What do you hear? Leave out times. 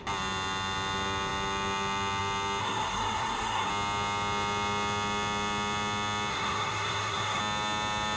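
Onboard sound of a single-seater racing car's engine under full throttle.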